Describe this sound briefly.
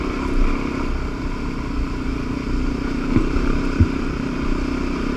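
Dirt bike engine running at a low, fairly steady speed on a rocky trail, with a few sharp knocks and some clatter as the bike rides over rocks.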